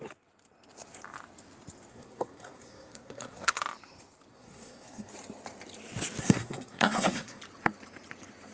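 Plastic bag rustling and crinkling in several short, irregular bursts.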